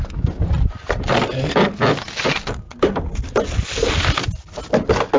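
Plastic wrapping being pulled and crumpled off a vinyl fence piece: irregular crinkling and tearing, busiest from about a second in.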